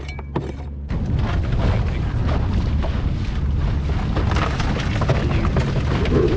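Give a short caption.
Jon boat's outboard motor running at a steady low hum, with scattered knocks.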